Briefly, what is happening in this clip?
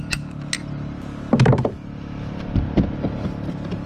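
Drill running a cheap 2-inch hole saw through wooden roof decking boards to cut vent holes.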